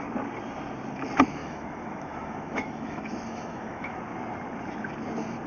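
Push cable of a sewer inspection camera being fed down a pipe: a steady rustling noise with a sharp click a little under one and a half seconds in and a softer one about a second later.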